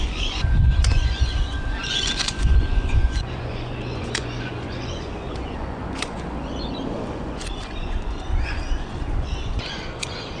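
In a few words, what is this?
birds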